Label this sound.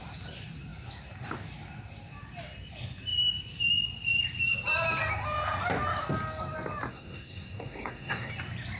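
cuckoo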